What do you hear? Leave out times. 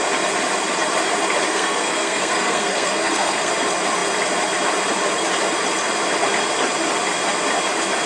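Aquarium equipment running: an even, steady hiss of water and motor noise with several faint high whining tones held throughout.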